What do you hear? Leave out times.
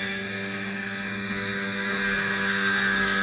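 Small homebuilt open-frame single-seat helicopter running in a hover, its piston engine and two-blade rotor making a steady drone.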